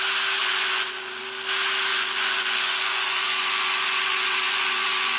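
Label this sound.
rotary tool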